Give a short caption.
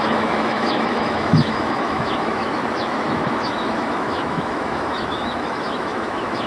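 A steady rumble of a train slowly fading away.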